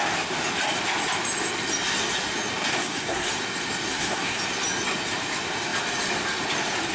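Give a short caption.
Container flat wagons of a long freight train rolling steadily past at close range: steel wheels running on the rails with continuous rattle and clatter.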